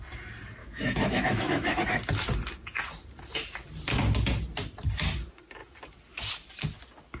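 Sheets of card stock being handled and rubbed against each other on a table as layers are pressed down, with a dull thump and a sharp tap about three and a half and four and a half seconds in.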